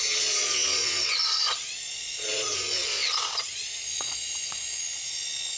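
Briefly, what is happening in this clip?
Small hand-held rotary tool with a cutting disc cutting through plastic model-kit corner posts. It runs in several short spells, and each time its whine sweeps down in pitch.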